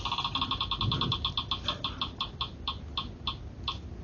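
A spin-the-wheel app on a tablet plays its faint ticking sound through the tablet speaker as the wheel spins. Rapid ticks, about ten a second at first, slow steadily to under two a second near the end as the wheel winds down.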